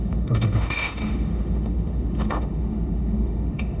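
Light metal clinks and clatter as a thin metal plate with welded nuts and a small screw are handled and set down on a metal workbench: the loudest clatter about a second in, another a little after two seconds, and a faint tick near the end.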